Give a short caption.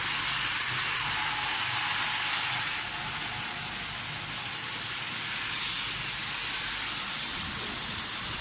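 Silica sand processing machinery running steadily: an even hiss with a thin high whine over a low hum.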